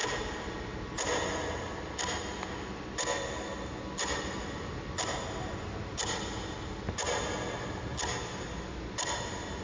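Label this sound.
clock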